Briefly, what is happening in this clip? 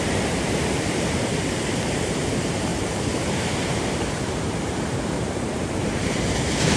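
Ocean surf washing on a beach, with wind buffeting the microphone.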